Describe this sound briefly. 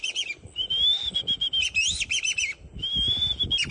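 High whistled bird calls.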